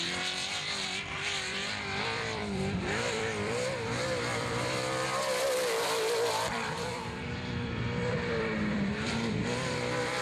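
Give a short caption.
Trophy truck's V8 engine revving hard around a dirt course, its pitch rising and falling again and again with the throttle through the turns.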